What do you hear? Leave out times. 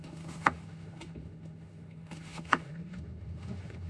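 Chef's knife chopping cucumber on a wooden log-slice cutting board.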